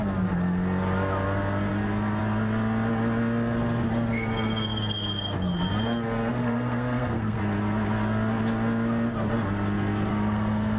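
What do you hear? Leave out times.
Peugeot 106 XSi rally car's 1.4-litre four-cylinder engine running hard at high revs, heard from inside the cabin. Its pitch climbs slowly and steps down several times as the driver changes gear.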